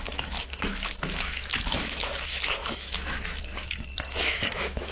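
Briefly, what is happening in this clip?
Close-miked eating of chicken egg fried rice and chicken manchurian: chewing big mouthfuls with a steady stream of wet mouth clicks and smacks. A steady low hum runs underneath.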